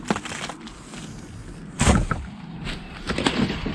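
Footsteps through dry leaf litter and brush, with twigs cracking and branches rustling against the walker, and one louder crack or thud about two seconds in.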